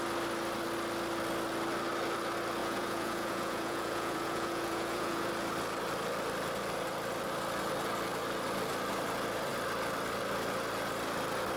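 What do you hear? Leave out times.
Briggs & Stratton 3.75 HP single-cylinder lawn mower engine running steadily and smoothly on straight paint thinner.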